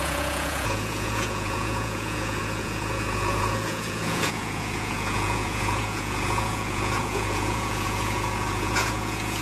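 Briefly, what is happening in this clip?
Engine idling steadily, a recorded engine sound laid over the picture rather than anything the plastic toys make; its tone changes abruptly at several splices.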